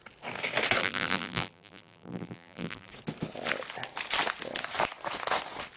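Paper mailing envelope being handled and opened by hand, crinkling and rustling in two stretches, the second longer.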